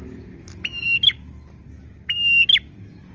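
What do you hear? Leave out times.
Caged tailorbird with a rufous head calling over and over.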